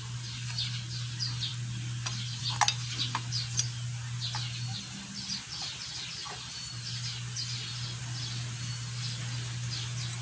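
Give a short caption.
Metal clicks and clinks of a socket wrench loosening the 8 mm oil-filter cover bolts on a Suzuki Raider J 110 engine.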